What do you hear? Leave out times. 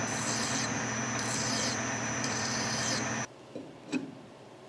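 Metal lathe motor running while a hand file is drawn against the spinning steel leadscrew, a few scraping file strokes over a steady hum with a high whine.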